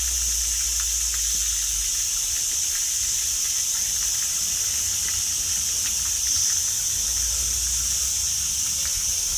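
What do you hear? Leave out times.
Insects buzzing in one steady high pitch, over a low rumble of wind on the microphone.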